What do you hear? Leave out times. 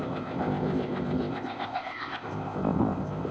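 Diesel locomotive hauling a coach as it approaches: engine running and wheels clattering on the rails, growing louder as it nears.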